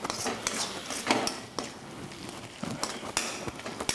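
Long-handled steel ladle scraping and clinking against a stainless steel kadai as thick mutton masala is stirred, with irregular knocks several times a second.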